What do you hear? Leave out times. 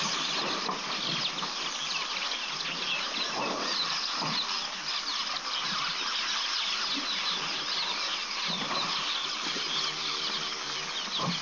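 Waterhole bush ambience: a dense, continuous chatter of small birds.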